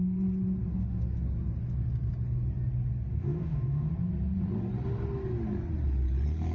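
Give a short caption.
Ferrari V8 engines running at low speed as the sports cars roll by one after another, revved up and down repeatedly.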